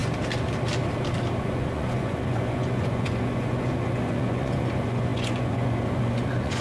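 Steady low electrical hum from a snack vending machine and the room around it, with a few faint clicks and crinkles as a dollar bill is handled and pushed into the bill slot, the last ones near the end.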